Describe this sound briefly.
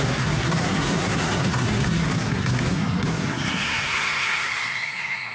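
Mascletà firecrackers (masclets) exploding so thickly that the bangs merge into one loud, continuous rumble, typical of the ground-shaking 'terremoto' finale.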